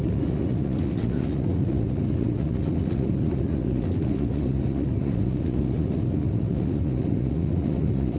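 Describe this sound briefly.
Steady deep roar of jet engines and rushing air heard inside the cabin of an Airbus A320-family airliner climbing out after takeoff.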